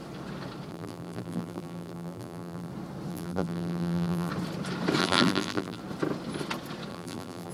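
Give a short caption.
Jeep engine running at crawling speed, heard from inside the cab, with scattered knocks and rattles as it works over rock.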